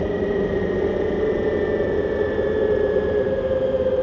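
Ather 450X electric scooter's motor whine while riding, a few steady tones slowly falling in pitch as the scooter slows, over a constant rushing road and wind noise.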